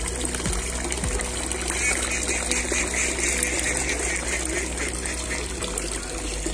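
Water from a garden fountain spout falling into a pond, a steady splashing trickle.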